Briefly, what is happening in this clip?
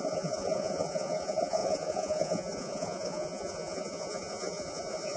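Steady underwater ambient noise recorded by a camera below the surface.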